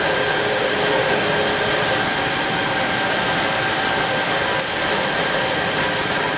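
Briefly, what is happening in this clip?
Asphalt plant machinery running: the rotary drum dryer and its burner give a loud, steady wash of noise with a constant high whine over it.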